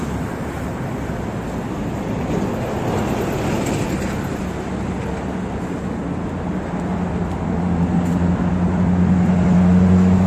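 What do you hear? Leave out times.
Road traffic on a city street, growing louder as vehicles pass.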